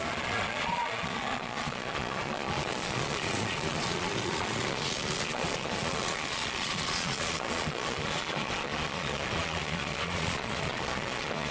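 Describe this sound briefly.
Electric commuter train running past on the station tracks.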